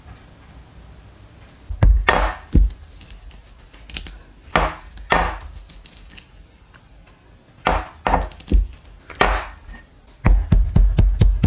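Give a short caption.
A wooden rolling pin beating peeled deodeok roots on a wooden cutting board to flatten and loosen them before they are shredded.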